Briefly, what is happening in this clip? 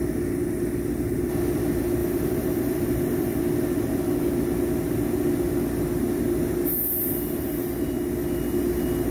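Long Island Rail Road M9 electric train coming to a stop.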